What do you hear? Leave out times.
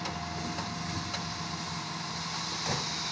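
Tipper dump truck's diesel engine running under load as the bed is raised and a load of dust slides off onto the heap.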